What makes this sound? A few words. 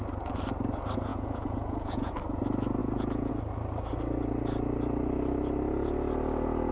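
motorcycle engine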